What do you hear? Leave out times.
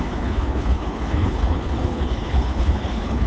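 CAF Urbos A35 low-floor tram passing close and rolling away along the track, a steady rumbling running noise with a strong low rumble underneath.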